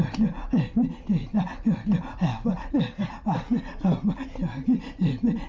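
A voice chanting short syllables in a quick, even rhythm, about three a second, each syllable falling in pitch, with no recognisable words.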